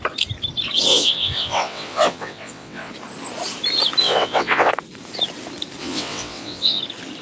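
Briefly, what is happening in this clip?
Songbirds chirping in short high phrases.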